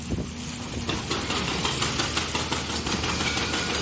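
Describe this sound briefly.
Diesel engine of a Volvo crawler excavator idling steadily close by.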